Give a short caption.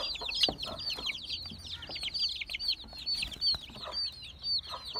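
A flock of young chickens peeping without a break: a dense stream of short, high, falling peeps, many at once, with scattered light taps and clicks among them.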